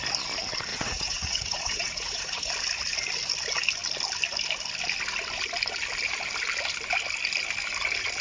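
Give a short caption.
Small garden waterfall trickling steadily into a goldfish pond.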